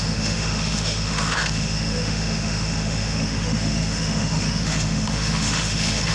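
Dry leaf litter crackling and rustling in short bursts as a macaque moves over it, the loudest crunch about one and a half seconds in. Under it runs a steady low hum and a high steady whine.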